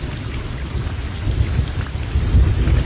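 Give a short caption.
Thunderstorm: steady heavy rain with rolling thunder, two long rumbles.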